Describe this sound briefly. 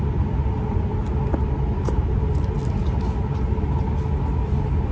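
Steady low rumble and hum of a fast-food restaurant's dining room.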